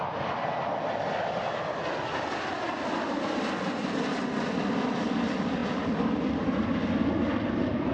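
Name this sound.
jet airliner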